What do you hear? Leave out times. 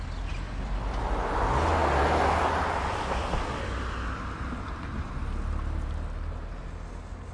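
Street traffic: several cars pass one after another.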